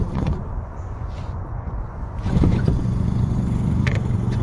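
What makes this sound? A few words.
outboard motor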